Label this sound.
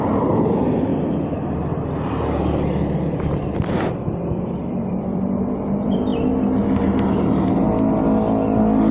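motorcycle engine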